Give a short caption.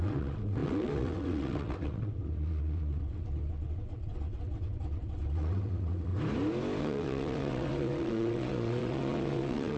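Square-body Chevy mud truck's engine at wide-open throttle pulling through a mud pit, heard from inside the cab.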